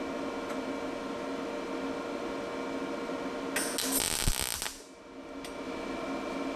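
Arc welder laying a short tack weld on a steel jig: a loud crackling arc for about a second midway, over a steady electrical hum. A softer brief hiss and a couple of light clicks follow near the end.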